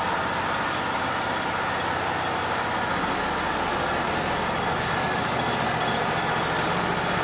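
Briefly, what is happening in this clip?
Wood-Mizer horizontal band sawmill running steadily, its engine and band blade sawing along a 16-foot flitch to edge it.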